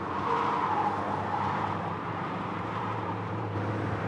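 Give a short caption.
A car driving, heard from inside the cabin.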